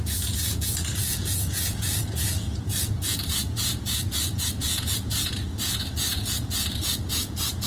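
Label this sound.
spray paint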